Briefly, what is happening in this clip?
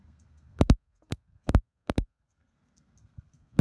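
High-voltage sparks from an ignition coil snapping across an open air gap to a bolt on a test board.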